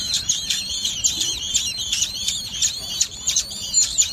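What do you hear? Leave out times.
Common blackbird nestlings begging for food: a dense, continuous chorus of rapid, high-pitched cheeping calls from the brood.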